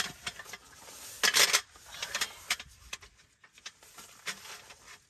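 Irregular light clicks and knocks of gear being handled, with a louder short scrape about one and a half seconds in, then only a few scattered clicks.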